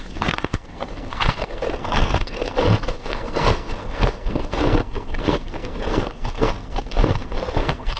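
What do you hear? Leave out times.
Close-miked biting and chewing of moulded ice shapes: a steady run of dense crunching and crackling as the ice breaks between the teeth.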